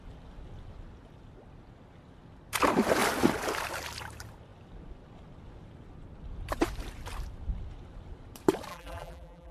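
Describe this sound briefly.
Water splashing close to the microphone on a lake surface.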